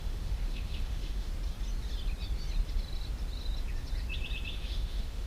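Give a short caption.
Songbirds chirping.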